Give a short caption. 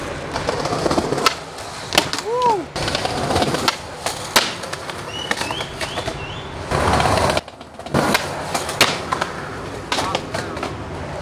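Skateboard wheels rolling on a concrete sidewalk, with a string of sharp clacks from the board popping and landing.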